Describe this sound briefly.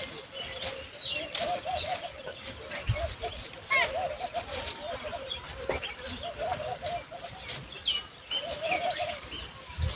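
Birds chirping faintly.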